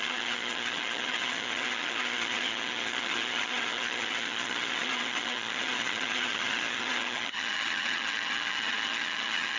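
Electric food chopper motor running steadily, its blade whipping eggs, vinegar and oil into mayonnaise. The hum dips for an instant about three-quarters of the way through, then carries on at a slightly different pitch.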